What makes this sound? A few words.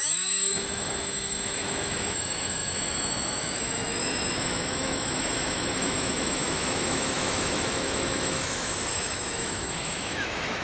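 RC plane motor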